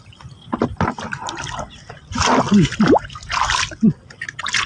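Shallow muddy water sloshing and dripping as a person wades barefoot and works their hands through it. There are several short splashes, busiest in the middle.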